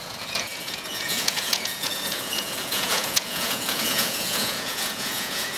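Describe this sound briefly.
Metal roll-up shutter door being hauled up: the slats rattle and clatter with thin squeals.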